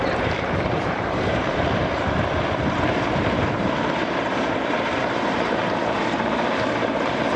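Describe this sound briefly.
Mil Mi-8 military helicopter flying low past, its main rotor and twin turboshaft engines running with a steady, loud noise.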